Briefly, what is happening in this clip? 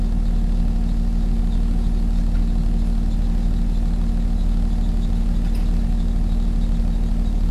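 Car engine idling steadily, heard from inside the cabin as a low, even hum.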